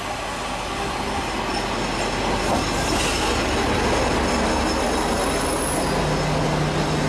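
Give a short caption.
JR Shikoku diesel railcar approaching and pulling into the station.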